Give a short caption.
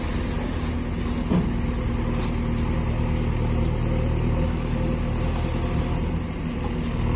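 Diesel engines of a Mahindra 585 tractor and a JCB 3DX backhoe loader running steadily under load while they work a loaded trailer out of soft ground.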